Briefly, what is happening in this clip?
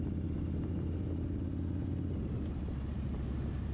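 The air-cooled Evolution V-twin of a 1999 Harley-Davidson Fat Boy runs at a steady pace while riding.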